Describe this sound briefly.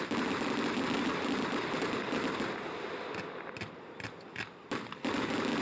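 Fireworks going off.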